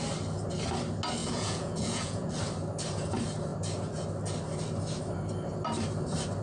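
Wooden spoon stirring raw sesame seeds as they dry-toast in a nonstick frying pan: a dry, scraping rustle of seeds across the pan, with a few sharp knocks of the spoon against the pan.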